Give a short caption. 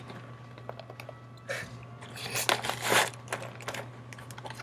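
A paper microwave popcorn bag being pulled open, crinkling and tearing in irregular bursts.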